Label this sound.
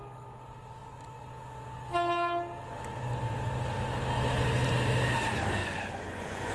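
freight train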